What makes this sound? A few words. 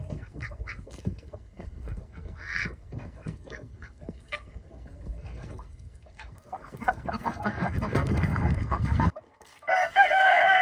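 rooster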